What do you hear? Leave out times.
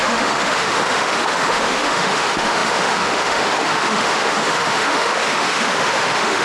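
Shallow rocky stream running steadily over boulders in small rapids, an even rushing of water.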